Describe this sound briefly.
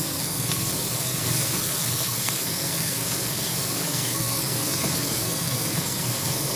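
Onions, garlic and shredded cabbage frying in hot oil in a frying pan.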